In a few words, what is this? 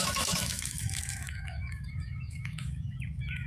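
pouring water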